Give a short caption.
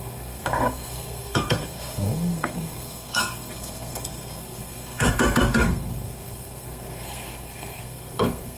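Metal tongs clicking and scraping against a nonstick frying pan as banana fritters are turned and lifted out, over a faint sizzle of the fritters frying in oil. Scattered single clicks.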